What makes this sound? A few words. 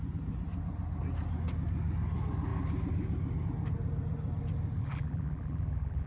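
car engine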